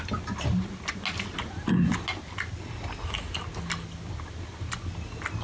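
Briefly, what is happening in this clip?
Metal spoons clinking and scraping lightly in stainless steel bowls, many small irregular ticks, with chewing.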